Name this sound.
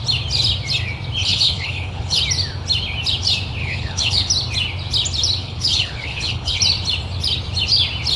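birds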